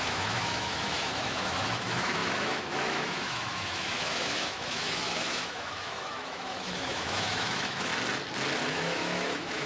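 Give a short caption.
Demolition derby cars' engines running and revving as they ram each other, with occasional sharp crunches of impact over a dense, loud din.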